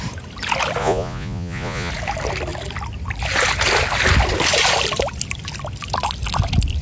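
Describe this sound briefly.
Long-handled metal sand scoop digging into a shallow sandy riverbed: water sloshing and splashing in a few surges as the scoop is pushed in and worked.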